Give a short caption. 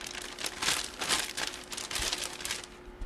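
Clear plastic bag crinkling in a rapid run of crackles as a jersey is handled and worked into it.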